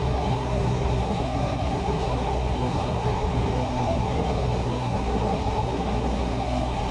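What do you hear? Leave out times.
Cessna 150's four-cylinder Continental O-200 engine and propeller running steadily in flight, heard inside the cockpit.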